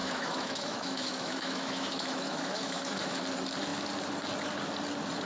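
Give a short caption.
Komatsu hydraulic excavator running under load, its engine and hydraulics droning steadily, while its demolition pincer crushes a concrete wall. Sharp cracks and knocks of breaking concrete and falling debris come over the drone.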